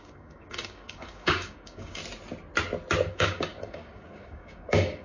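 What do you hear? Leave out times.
A silicone spatula knocking and scraping against a mixing bowl and a glass as cream cheese frosting is spooned into a piping bag: irregular sharp clicks and knocks, with soft scraping and rustling between them.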